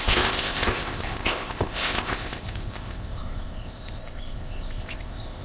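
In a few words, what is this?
birds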